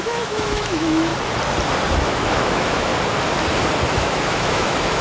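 Sea surf washing onto a beach in a steady rush, with some wind buffeting the microphone.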